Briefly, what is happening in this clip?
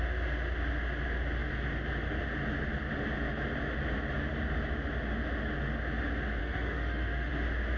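Heavily amplified background noise from a quiet recording: a steady hiss over a low rumble, unchanging throughout, with no distinct voices or clicks standing out.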